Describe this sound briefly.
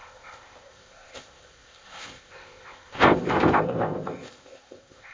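Cut-off poplar edging strips clattering as they are thrown onto a wood slab pile.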